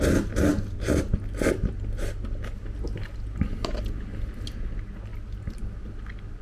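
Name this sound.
noodle slurping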